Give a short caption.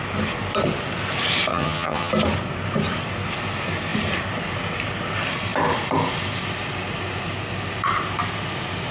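Chicken, onion, carrots and bell pepper sizzling in a stainless steel pot on a gas hob.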